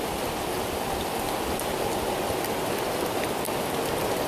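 Steady rustle of wind through autumn trees and dry fallen leaves, with a couple of faint ticks.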